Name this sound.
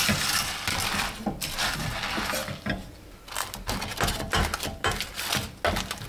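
stirring pot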